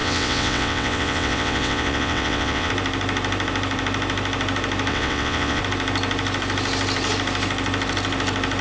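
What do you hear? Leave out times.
Film projector running: a steady mechanical hum at one unchanging pitch, with a few faint clicks.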